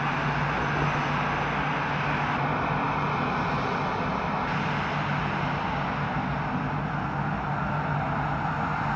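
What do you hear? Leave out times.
Airbus A319 jet engines running as the airliner taxis along the runway.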